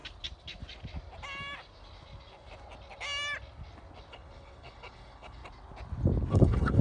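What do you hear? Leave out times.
Chickens clucking.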